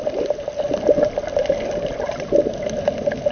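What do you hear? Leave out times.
Muffled underwater sound picked up by a submerged camera.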